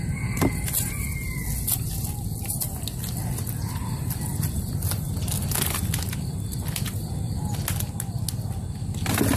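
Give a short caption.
A rooster crowing in the background.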